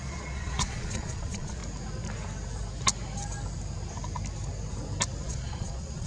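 Forest ambience: a steady high-pitched insect drone over a low rumble, broken by three sharp clicks about two seconds apart.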